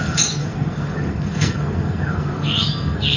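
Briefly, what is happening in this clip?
Birds chirping in short, irregular calls over a steady low hum, with a couple of sharp clicks early on.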